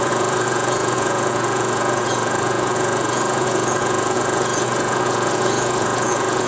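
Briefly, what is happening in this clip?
Steady mechanical hum and whir with hiss, unchanging throughout, with a few faint scattered ticks.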